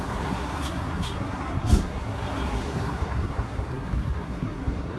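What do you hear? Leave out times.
Road traffic on a busy city avenue: a steady low rumble of buses and cars passing.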